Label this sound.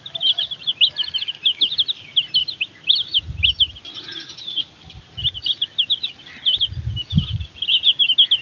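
chicks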